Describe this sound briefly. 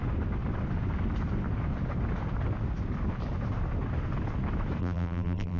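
Trail motorcycle ridden steadily along a rough dirt lane, the engine's low rumble mixed with wind buffeting the microphone.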